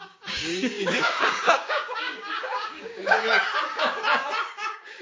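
Two men laughing hard in quick repeated bursts, starting about half a second in.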